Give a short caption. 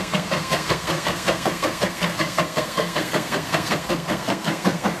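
Steam train approaching.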